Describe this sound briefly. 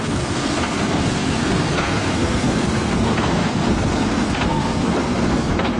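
Goods train of four-wheeled wagons and brake vans rolling past, a steady rumble with the wheels clacking irregularly over rail joints.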